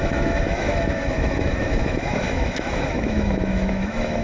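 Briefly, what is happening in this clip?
Polaris SL 900 personal watercraft's three-cylinder two-stroke engine running at speed, its pitch wavering with the throttle, over the hiss of spray and wind on the microphone. A few sharp knocks now and then.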